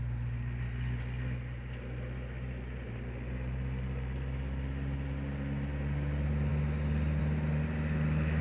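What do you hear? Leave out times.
Elpol K1 mini tractor, fitted with a 1.4 diesel from a VW Polo, running steadily while it tows a loaded log trailer past.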